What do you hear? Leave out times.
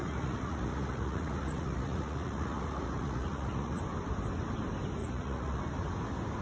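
Steady, even rumble of distant road traffic.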